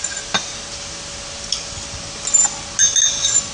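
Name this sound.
fork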